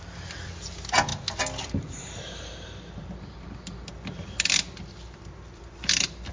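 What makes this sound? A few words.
ratchet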